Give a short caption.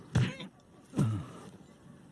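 Short grunts and groans from men.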